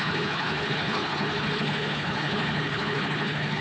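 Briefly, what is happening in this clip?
Ashok Leyland diesel generator set running steadily.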